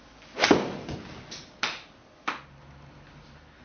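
Cleveland CG1 Tour 7-iron striking a golf ball off a hitting mat: one sharp, loud strike about two-thirds of a second in, followed by several fainter knocks over the next two seconds.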